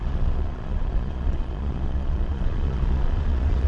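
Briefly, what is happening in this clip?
Low rumble of a car driving slowly, picked up by a camera mounted on the car.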